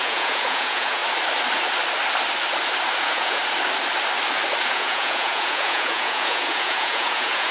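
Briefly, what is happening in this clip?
Steady, even rushing of a stream's running water.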